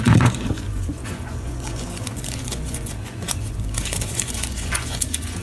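A dull thump just after the start, then quiet rustling and faint crackling of a chunky glitter sheet being folded and pinched by hand.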